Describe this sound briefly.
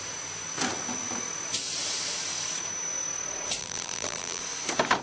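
Spiral paper core making machine running steadily with a constant high whine. Sharp knocks and clunks come now and then.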